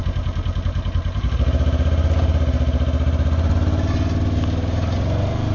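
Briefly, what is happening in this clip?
Polaris Ranger XP UTV engine running under way while towing a disc harrow.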